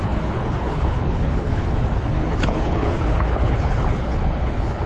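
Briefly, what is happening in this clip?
A vehicle driving: a steady engine and road rumble with wind on the microphone, and a couple of brief clicks along the way.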